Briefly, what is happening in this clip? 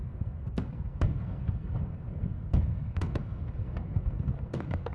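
Aerial fireworks display.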